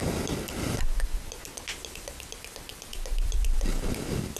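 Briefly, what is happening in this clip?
ASMR whispering right at a condenser microphone, with many quick, sharp mouth clicks and three breathy swells that puff low on the microphone.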